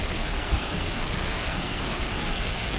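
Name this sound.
insect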